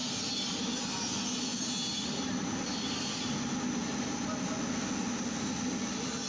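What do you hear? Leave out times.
Compact blown film plant running: a loud, steady machine noise with a constant low hum and a high hiss.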